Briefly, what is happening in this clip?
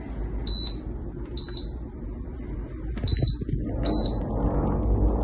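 Tefal blender's control panel giving about a dozen short high beeps as its buttons are pressed.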